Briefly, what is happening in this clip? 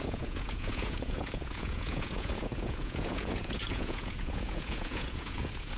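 Wind buffeting the microphone over mountain bike tyres running fast on a dirt trail, a steady low rumble with scattered clicks and rattles from the bike.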